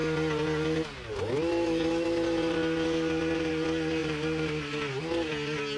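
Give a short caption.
Gas string trimmer engine running at high revs.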